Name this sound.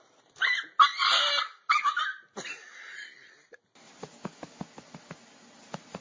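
dog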